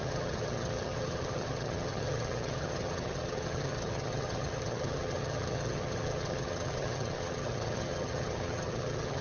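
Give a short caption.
A steady low hum over an even hiss, unchanging in level throughout, with no knocks or clicks.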